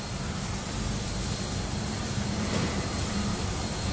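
Steady low rumble of background room noise, with no distinct events.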